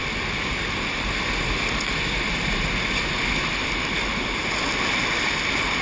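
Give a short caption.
Steady rush of fast, muddy river water moving around a paddle raft, an even wash with no distinct splashes.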